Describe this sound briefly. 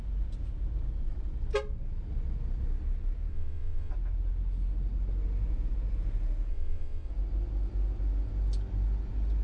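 Steady low drone of a SANY 6x4 dump truck's diesel engine under way, heard inside the cab.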